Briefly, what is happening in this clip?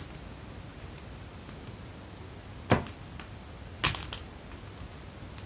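Plastic K'nex rods and connectors clicking as they are snapped together by hand: faint, sparse sharp clicks.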